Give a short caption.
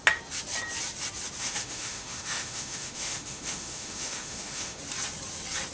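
A rag wiping the face of a new brake rotor in repeated back-and-forth strokes, cleaning the anti-rust coating off with solvent.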